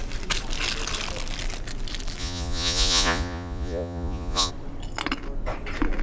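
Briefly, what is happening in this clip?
Food wrapper crinkling and tearing, with crunchy bites and chewing of snack food.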